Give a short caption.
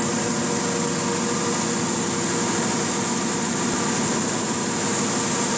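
Apex 2037M-DSS three-head deburring machine running steadily, its abrasive belt and rotating disc heads grinding slag and dross off a flame-cut steel plate. It makes a steady mechanical hum with a constant high whine.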